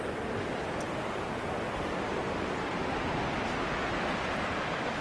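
Steady wind rushing over the camera microphone, buffeting with a rough low flutter.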